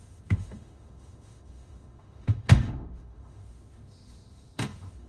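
Front-loading washing machine door being swung shut and latched: three sharp knocks and clacks, the loudest a double clack about two and a half seconds in.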